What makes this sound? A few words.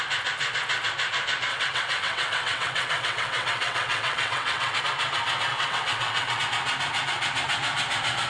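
steam locomotive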